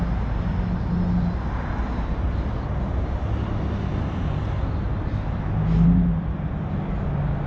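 Street traffic: a steady hum of engines and tyres from passing vehicles, swelling briefly about six seconds in as one passes close.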